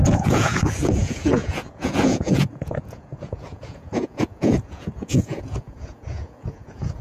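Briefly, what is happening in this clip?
Mini Beyblade-style plastic spinning tops launched onto a plastic tray, clattering and scraping against each other and the tray.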